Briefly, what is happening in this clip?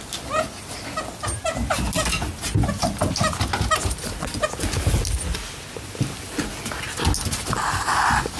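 A dog tugging and worrying at a soft toy that a person holds, with irregular scuffling, scattered sharp clicks and knocks, and brief dog sounds.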